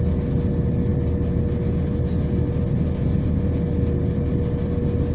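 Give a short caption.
Cabin noise inside a ScotRail Class 170 Turbostar diesel multiple unit drawing into a station: a steady low rumble from the underfloor diesel engines and running gear, with a constant mid-pitched hum.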